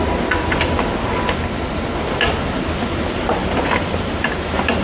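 Pliers clicking against a rubber coolant hose's clamp and the metal fittings at a throttle body: about nine irregular sharp metallic clicks, the loudest about halfway through.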